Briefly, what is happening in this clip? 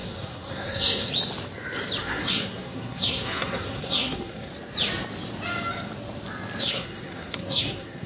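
Birds calling outdoors.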